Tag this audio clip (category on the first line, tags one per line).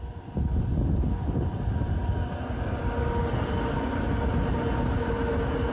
Sound effects > Vehicles
Tampere
field-recording
tram